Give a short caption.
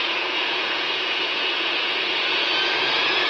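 Jet engines of an AirBridgeCargo Boeing 747-400 freighter running, a steady rushing noise with a high whine.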